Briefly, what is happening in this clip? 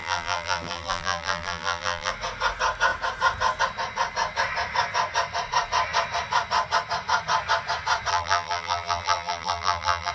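On30 model steam locomotive running.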